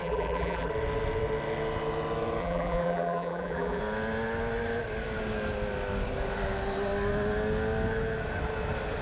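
Kawasaki ZX-6R inline-four motorcycle engine running at road speed, heard from the rider's position with wind rushing past. The engine pitch climbs about two and a half seconds in, eases back and holds, then drops and rises quickly near the end.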